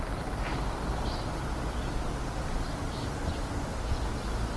Poznan, balcony - crickets and lawn mower
a whole field behind the apartment building swarmed with crickets. a lawn mower to the right. morning city ambience.
Poznan, Poland